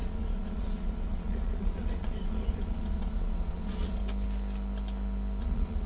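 Steady electrical hum with many evenly spaced tones, and a few faint clicks of a computer mouse and keyboard.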